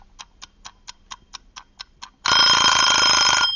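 A clock ticking about four times a second, then an alarm clock bell ringing loudly for just over a second before cutting off, leaving a brief fading ring: the sign that time's up.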